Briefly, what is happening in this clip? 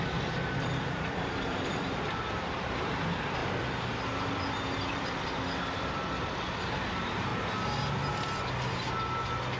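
Heavy diesel engines of a Caterpillar 385C excavator and a Cat 773E dump truck running, the excavator's engine note rising and falling as it swings and digs.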